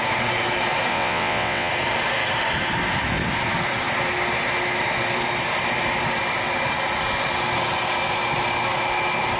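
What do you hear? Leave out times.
Airbus A330-200's twin General Electric CF6-80E1 turbofans running at low taxi power: a steady jet whine with high tones over a low hum.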